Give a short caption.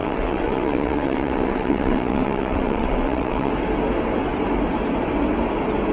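Steady hum and rumble of a red electric regional train standing at a platform, echoing under a station train shed.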